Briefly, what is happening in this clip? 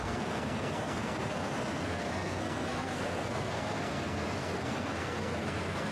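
Steady rushing of water in an indoor water park hall, from water running down the slides and into the pools, an even hiss and rumble that does not let up.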